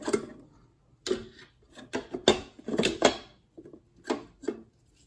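Plastic hopper and grind-adjustment collar of a Rancilio Rocky coffee grinder being turned by hand, giving short, irregular bursts of clicking and scraping as it is worked round toward the zero grind point.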